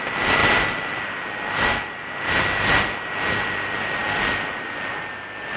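Shortwave static from a Qodosen DX-286 portable radio tuned to 11530 kHz: a hiss that swells and fades irregularly, with a steady high whistle running through it as the station's transmission ends.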